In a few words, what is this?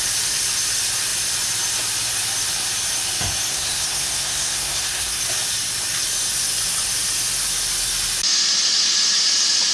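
faucet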